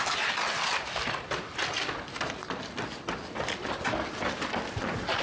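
Several people running hard on pavement: quick, irregular footfalls and shoe scuffs that start abruptly and keep going.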